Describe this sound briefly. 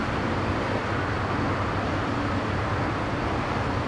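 Ferry's diesel engine running, a steady low hum and rumble under a constant rushing noise.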